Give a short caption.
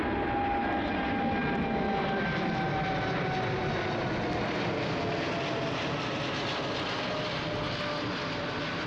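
Jet engines of a Boeing 777 freighter at departure power passing by, the engine tone gliding down in pitch as it goes past, under a steady loud rush.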